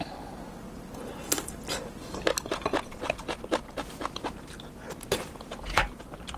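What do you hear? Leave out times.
Metal spoon and chopsticks clinking and scraping against a ceramic soup bowl and side dish during a meal.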